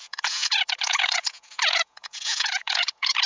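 Quick, irregular scraping and clicking of a cordless drill/driver's bit being worked against the screws on a subwoofer's woofer rim; the drill motor itself is not running.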